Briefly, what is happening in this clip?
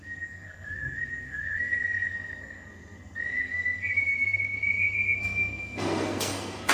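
Whistling.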